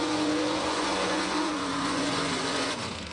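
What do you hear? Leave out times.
Mud bog truck's engine running loud and revving.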